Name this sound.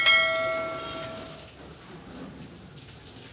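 chime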